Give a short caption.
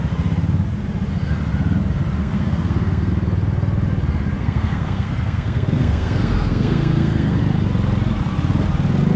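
Small motorcycle engine running steadily while being ridden, heard close up from the bike itself.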